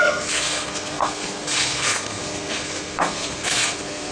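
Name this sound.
dough mixing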